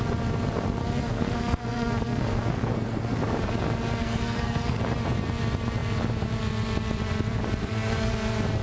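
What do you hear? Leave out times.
Multirotor drone's electric motors and propellers buzzing in flight, a steady pitched hum.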